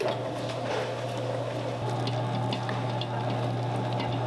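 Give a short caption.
Stainless steel mixing bowl clanking and knocking as it is fitted onto a commercial stand mixer.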